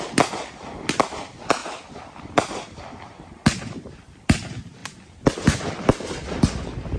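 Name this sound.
fireworks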